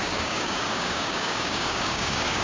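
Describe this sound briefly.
Low surf on a sandy beach: small waves breaking and washing up the shore in a steady hiss that swells and eases a little.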